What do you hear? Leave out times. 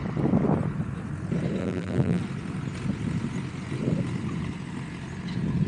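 Wind buffeting the microphone in irregular low rumbling gusts, over a steady outdoor hiss.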